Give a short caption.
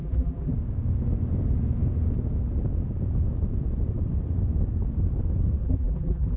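Wind buffeting the microphone of a camera mounted at the rear of a moving kit car, over a steady low rumble of the car's running gear and road noise.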